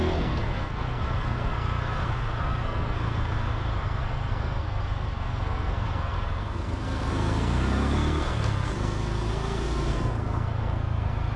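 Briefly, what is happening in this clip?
Honda Super Cub C125's 125 cc single-cylinder engine and exhaust running on the move, its note rising and falling with speed and gear changes, over road noise.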